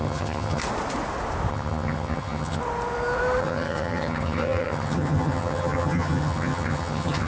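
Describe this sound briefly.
Domestic hens calling.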